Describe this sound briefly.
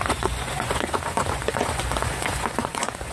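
Steady rain falling, its drops hitting a nearby surface as a dense, irregular stream of small sharp ticks over a continuous hiss.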